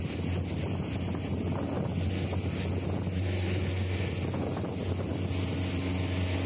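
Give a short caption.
Small motorboat's engine running at a steady low drone, with wind rushing over the microphone.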